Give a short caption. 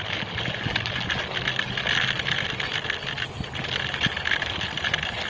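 Bicycle riding along a gravel trail: steady tyre noise with many small rattles and knocks as the bike and handheld camera jolt over the bumps.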